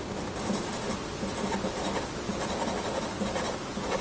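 Pastel pencil scratching on pastel paper in quick, faint scribbling strokes.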